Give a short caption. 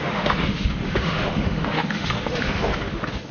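Water splashing and sloshing as a small outrigger boat is pushed along with a bamboo pole, with scattered crackles.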